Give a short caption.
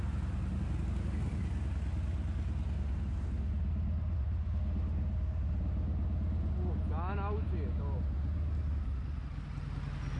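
Motorcycle engine running steadily at low revs.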